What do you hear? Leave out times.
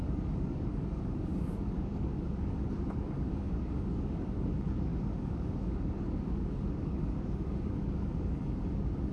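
Steady cabin noise of an Airbus A321 airliner in flight: an even, loud rush of airflow and engine sound with a constant low hum.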